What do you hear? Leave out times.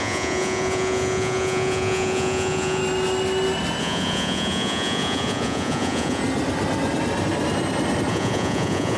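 Helicopter starting up: the turbine spools up with several rising whines.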